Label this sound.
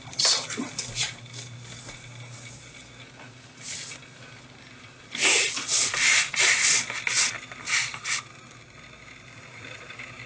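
handling noise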